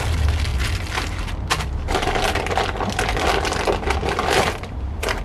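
Plastic packaging crinkling and crackling as a parcel of carburetor rebuild kit parts in bubble-wrap bags is unpacked and handled, irregular and heavier from about two seconds in.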